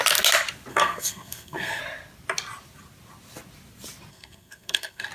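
A clear plastic bag crinkling and small plastic doll accessories clicking as they are handled, with a dense burst of sharp crackles at the start, a short rustle, then scattered light clicks.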